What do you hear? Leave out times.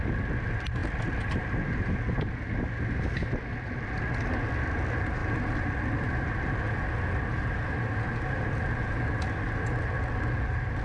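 Steady wind rush and rumble over the microphone of a camera on a racing bicycle in motion.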